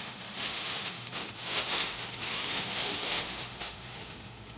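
Thin plastic shopping bag crinkling and rustling in quick irregular crackles as a head of cauliflower is pulled out of it, dying away near the end.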